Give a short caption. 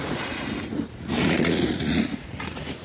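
Slalom skis carving on hard-packed snow: a series of scraping hisses that swell and fade with each turn as the skier passes close by, with a few sharp knocks as the gate poles are struck.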